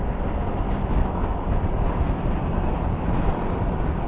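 Wind buffeting the microphone of a motorcycle at riding speed, a steady rush with engine and road noise underneath.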